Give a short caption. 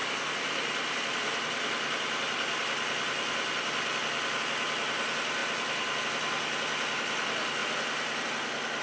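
Fire engine running steadily to drive its water pump for a hose line: an even, unchanging engine drone.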